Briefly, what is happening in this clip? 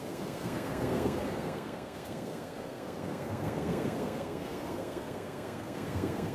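Ocean surf and wind.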